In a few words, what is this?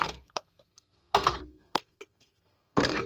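plastic toys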